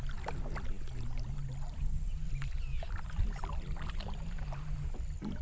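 Canoe moving on a river: water lapping and splashing against the hull and paddle, with a low rumble underneath.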